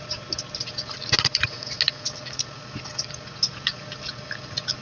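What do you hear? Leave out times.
A dog crunching dry kibble from a stainless steel bowl: scattered faint crunches and clicks.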